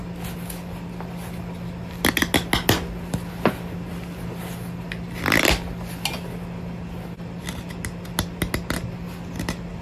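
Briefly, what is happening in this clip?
Mora 106 carving knife slicing shavings from an oak spoon blank.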